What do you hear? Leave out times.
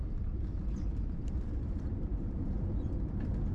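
Steady low rumble of a moving vehicle, heard from inside it, with a few faint ticks.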